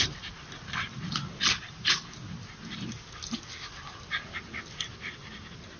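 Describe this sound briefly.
Dogs at play, heard faintly: small whimpering dog noises among scattered knocks and rustles.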